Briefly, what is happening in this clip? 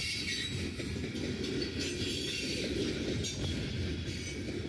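Freight train of coal gondola cars rolling past: a steady low rumble of steel wheels on rail, with intermittent high screeching from the wheels.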